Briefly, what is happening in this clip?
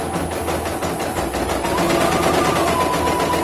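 CNY E900 portable computerised embroidery machine stitching out a design in its hoop: a fast, steady needle chatter over a motor whine.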